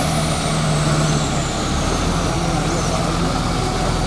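Large truck's engine running steadily at a low pitch, with a faint high whine slowly sinking in pitch.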